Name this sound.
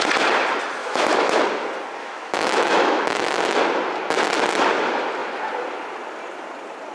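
fireworks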